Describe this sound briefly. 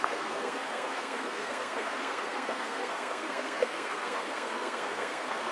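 Steady rushing of a stream running over rocks.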